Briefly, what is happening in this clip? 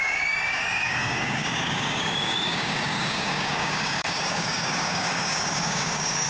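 Turbine engines of a firefighting helicopter starting up.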